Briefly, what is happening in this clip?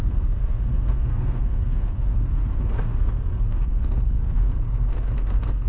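A van driving on a rough dirt road, heard from inside the cabin: a steady low rumble of engine and tyres, with a few brief knocks.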